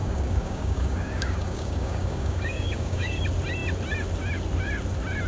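Gulls calling from a flock on lake ice: a couple of single calls, then a quick run of about ten repeated calls from about halfway through, over a steady low rumble.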